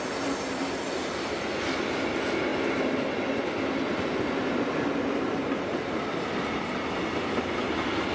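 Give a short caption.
Freight train headed by a DB class 185 electric locomotive rolling past, a steady noise of wagon wheels on the rails. Faint wavering wheel squeal from the curve runs through it.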